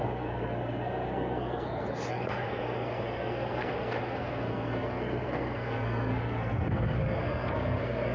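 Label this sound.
excavator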